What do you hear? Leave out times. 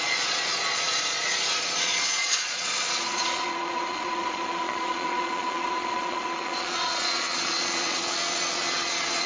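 Table saw running with a steady tone while it makes two miter cuts through wooden picture-frame molding on a miter sled.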